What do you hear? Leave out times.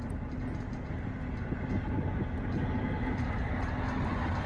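Steady engine and road noise heard from inside a moving bus, with a low hum running under it.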